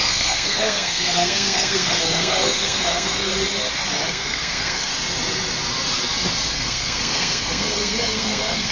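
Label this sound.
hiss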